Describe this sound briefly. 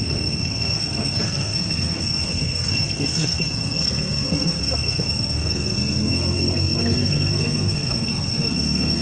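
Steady, unbroken high-pitched insect drone from forest crickets or cicadas, two even tones with the upper one the louder, over a faint low murmur.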